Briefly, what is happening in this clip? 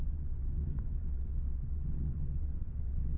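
ATV engines running close by, a steady low rumble with the engine speed rising briefly a few times as one ATV pulls away through the mud.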